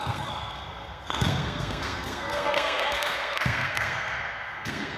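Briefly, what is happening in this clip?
Indoor futsal play in a sports hall: the ball kicked with several sharp thumps, short high shoe squeaks on the court floor, and players shouting to each other, echoing in the hall.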